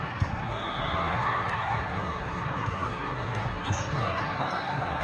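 Volleyball being hit and bounced on a sport-court floor, with scattered sneaker squeaks about four seconds in, over a steady din of crowd chatter echoing in a large hall.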